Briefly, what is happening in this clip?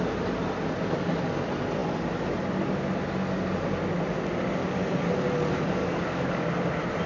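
A column of Trabant cars with two-stroke twin-cylinder engines running at low speed, a steady mixed engine noise as they file past.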